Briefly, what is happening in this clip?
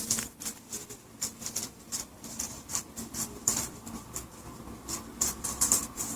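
Boa constrictor swallowing a small rat.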